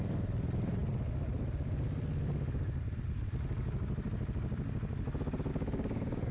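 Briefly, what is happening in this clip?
Big single-cylinder enduro motorcycle engine heard loud from on board, running under steady throttle along a dirt track.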